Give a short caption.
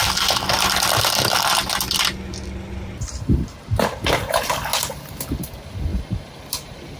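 Car tyre rolling over and crushing brittle objects.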